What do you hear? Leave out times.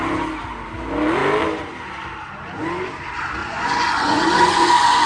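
A Dodge Charger doing donuts.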